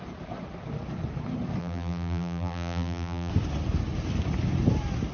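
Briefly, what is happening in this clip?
A vintage flat-fender military-style jeep's engine revving as the jeep drives through a shallow river, its pitch rising and falling.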